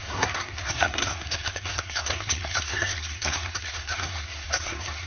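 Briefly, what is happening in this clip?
Hand pump being worked by its lever: repeated creaking, clanking strokes of the handle while water gushes from the spout and splashes onto the ground, over a steady low rumble.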